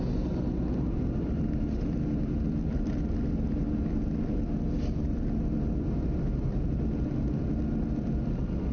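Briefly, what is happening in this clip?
Steady engine and road noise of a car driving, heard from inside the cabin.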